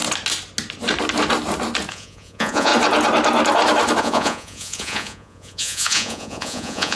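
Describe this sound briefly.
Small hand applicator tool rubbing a rub-on decor transfer sheet onto a painted furniture panel: rapid, continuous scratchy rubbing strokes, broken by a few short pauses.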